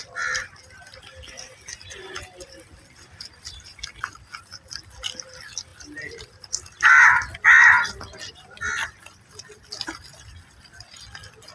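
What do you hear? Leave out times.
A bird cawing in short runs of two to four harsh calls.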